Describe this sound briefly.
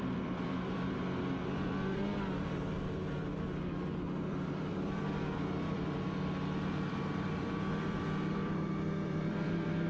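Polaris 9R Khaos snowmobile's two-stroke engine, fitted with an RPM titanium chambered muffler, running at a steady cruising speed; its drone holds an even pitch and level.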